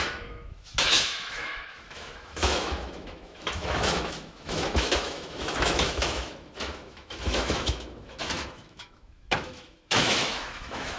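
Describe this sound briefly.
Scrap metal being unloaded by hand from a pickup bed and tossed onto a pile: repeated, irregular clanks and bangs of metal pieces striking metal and the ground.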